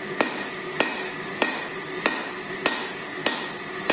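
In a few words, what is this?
hammer on anvil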